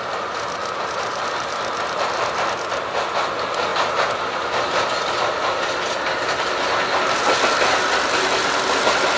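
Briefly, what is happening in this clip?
Two DE10 diesel locomotives hauling a train across a steel girder bridge: the clickety-clack of wheels over the rail joints and bridge, growing steadily louder as the train approaches.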